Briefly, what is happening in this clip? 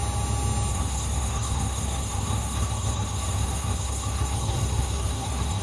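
Unisign UV 4000 vertical machining centre running: a steady high whine over a low hum.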